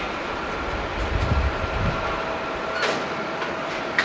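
Airbus A350-900 airliner taxiing close by, its Rolls-Royce Trent XWB engines at idle: a steady hum with a faint whine. A low rumble comes a second or so in, and two sharp clicks follow in the last second and a half.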